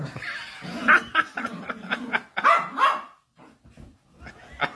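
A dog barking: a quick run of short barks about a second in, a pause, then a few more near the end.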